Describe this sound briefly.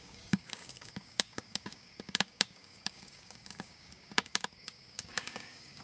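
Wood fire crackling and popping in a Solo Stove stainless-steel fire pit, with irregular sharp pops and knocks as wood is fed in. A faint steady high-pitched tone runs underneath.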